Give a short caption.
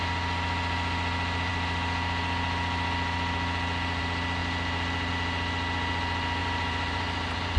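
M142 HIMARS launcher running.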